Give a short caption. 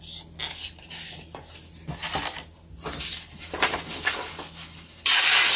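A sheet of paper being sliced with a bulat (wootz) steel hunting knife: a run of about six cuts.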